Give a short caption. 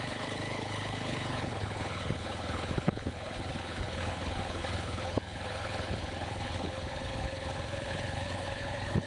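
A vehicle engine running steadily.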